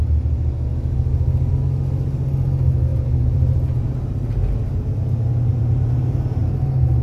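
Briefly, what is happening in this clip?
Volvo B7TL double-decker bus's six-cylinder diesel engine heard from inside the lower deck, working hard as the bus accelerates on kickdown.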